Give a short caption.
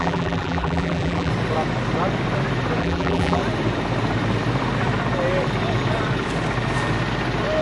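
Piston engine and propeller of a vintage biplane running as the plane taxis off. The steady engine noise slowly fades as it moves away.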